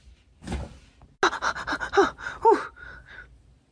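A person's short gasps and grunts, several in quick succession, played as straining effort, with a sharp click just before them about one and a half seconds in.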